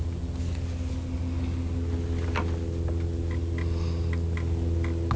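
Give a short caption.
Minn Kota electric trolling motor running with a steady low hum. A few sharp clicks and knocks sound over it.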